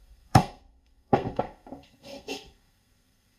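Hammer striking a metal punch held on a steel bottle cap over a wooden block, knocking a hole for a pop rivet: two sharp blows just under a second apart, then a few lighter knocks.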